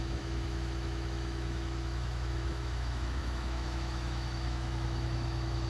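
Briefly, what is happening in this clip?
Aerial ladder platform fire truck's engine running steadily, as it does to drive the ladder's hydraulics.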